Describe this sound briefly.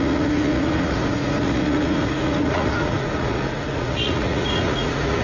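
Diesel engines of a Komatsu hydraulic excavator and a loaded dump truck running at a coal pit.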